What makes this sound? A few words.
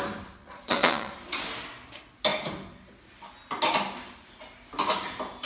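footsteps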